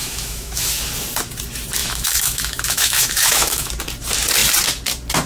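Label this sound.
card pack wrapper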